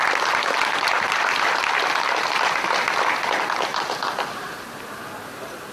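Audience applauding, a dense run of claps that dies away about three-quarters of the way through.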